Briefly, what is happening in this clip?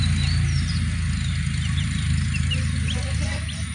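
Young chicks cheeping with scattered short, high peeps over a steady low hum.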